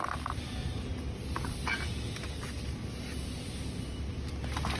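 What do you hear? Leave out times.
A few sharp metallic clinks and knocks from the steel-tube frame of a swing-chair seat being handled and set down.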